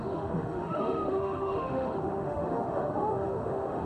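Background voices of an outdoor gathering, with one high-pitched voice gliding downward for about a second, a little after the start.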